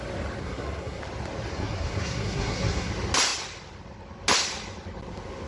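Two shots from a Ruger SR22 .22 LR pistol, a little over a second apart.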